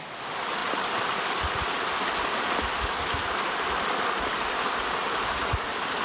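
Steady rush of flowing creek water, fading in just after the start and fading out near the end.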